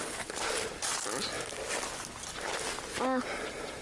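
A person's footsteps on outdoor ground, a few soft irregular steps and clicks, with a brief murmured voice near the end.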